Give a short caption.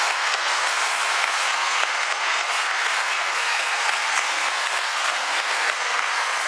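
Audience applauding steadily in a lecture hall.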